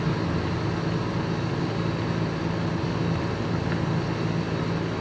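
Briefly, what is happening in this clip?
Car engine and road noise heard from inside a moving car: a steady low hum that does not change.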